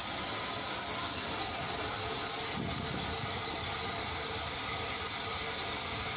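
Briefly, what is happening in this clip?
Rebuilt West Country class steam locomotive moving slowly with a steady hiss of steam.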